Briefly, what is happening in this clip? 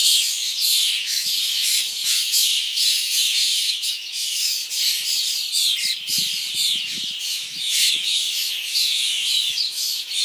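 Flock of common starlings, many of them newly fledged young, calling all at once in a dense, unbroken chorus of harsh chattering and squawks.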